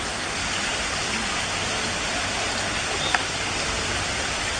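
Steady rush of running water, with one short sharp click about three seconds in.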